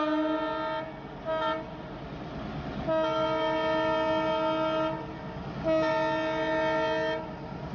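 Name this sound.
train horn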